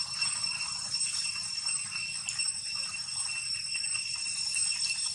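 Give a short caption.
Steady high-pitched drone of insects, with faint scattered ticks and a low rumble underneath.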